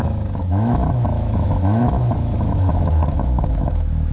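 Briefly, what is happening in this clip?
2018 VW Golf R's turbocharged 2.0-litre four-cylinder idling through an Armytrix valved cat-back exhaust, heard at the tailpipes. It is blipped in three bursts of several quick revs each, rising and falling, and settles back to idle between them.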